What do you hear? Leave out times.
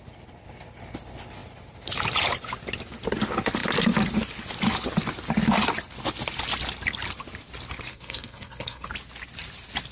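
Irregular splashing and sloshing of shallow muddy water as hands grope through it for fish, in short bursts of differing strength with quieter gaps between.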